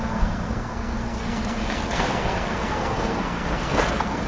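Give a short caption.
Small waves washing and splashing against granite jetty rocks, over a steady low rumble of wind on the microphone, with a few faint clicks.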